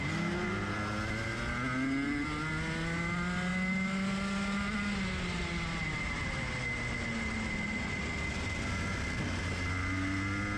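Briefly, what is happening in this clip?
Rotax Junior Max 125 cc two-stroke kart engine heard on board at racing speed.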